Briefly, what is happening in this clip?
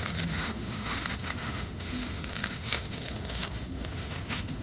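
Packaging of an iPhone 11 crinkling and crackling as it is handled and unwrapped, in irregular sharp clicks.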